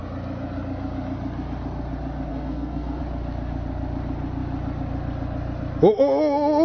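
Mini Countryman's engine running at low revs with a steady hum as the car reverses slowly through a tight gap. Near the end a man's voice lets out a loud, long, wavering vocal sound.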